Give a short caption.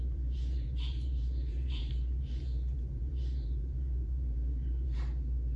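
A steady low hum.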